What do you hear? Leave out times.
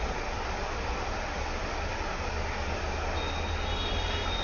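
A jeweller's soldering torch flame runs with a steady rushing hiss while a silver ring is soldered onto a bangle.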